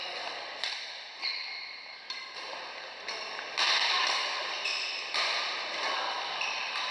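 Badminton rackets hitting a shuttlecock in a rally: a string of sharp cracks at uneven gaps, about one a second, the loudest about four seconds in, each echoing in the large hall.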